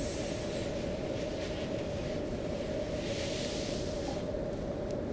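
A steady low hum with a constant mid-pitched tone held throughout, and a short knock near the end.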